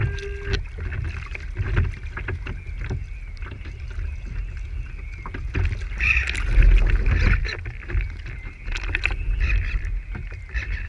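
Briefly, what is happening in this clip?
Water rushing and slapping against the hull of a Lintel IOM radio-controlled sailing yacht as it sails through choppy water, heard from a camera on its stern, with a low rumble of wind on the microphone and many small knocks.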